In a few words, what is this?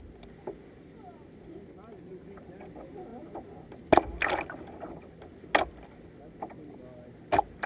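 kayak paddle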